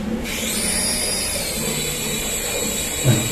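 Small electric motor and rotor of a toy infrared-sensor helicopter starting up abruptly. It whines quickly up in pitch as it lifts off, then settles into a steady high whir.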